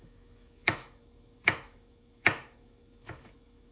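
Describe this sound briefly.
Kitchen knife chopping onion, zucchini and shiitake mushrooms on a wooden cutting board.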